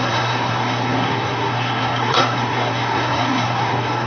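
Shaving bowl being handled, with one sharp clink a little past halfway, over a steady low hum.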